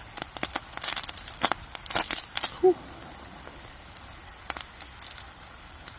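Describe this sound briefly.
Crackling and popping as an aluminum brazing rod melts into the acetylene torch flame on an aluminum coil tube.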